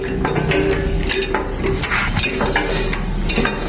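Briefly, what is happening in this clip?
Irregular metallic clinks and knocks from steel being handled at a press brake, over a steady low hum.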